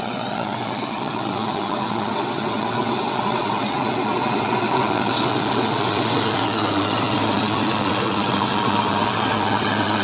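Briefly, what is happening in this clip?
Intercooled Mitsubishi Fuso diesel truck pulling up a steep climb.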